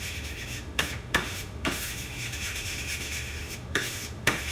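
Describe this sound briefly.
Eggs being beaten with a fork on a plate: a steady scraping of the fork across the plate.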